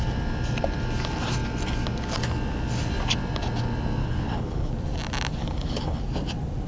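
A steady machine hum with a faint high tone in it that cuts out about four seconds in, with scattered light clicks and taps.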